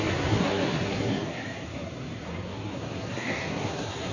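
Sea surf washing on the beach, with wind buffeting the microphone; the rush is louder for the first second or so, then eases.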